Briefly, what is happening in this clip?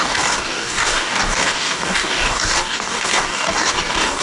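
Cross-country skis swishing and scraping along groomed classic tracks, with poles planting in the snow.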